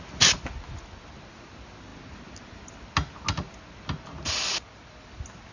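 A ratchet with a 14 mm socket working the nuts off windshield wiper arms. There are scattered metal clicks and knocks, the sharpest about half a second in, and a short noisy burst lasting about a third of a second about four and a half seconds in as the tool spins the nut.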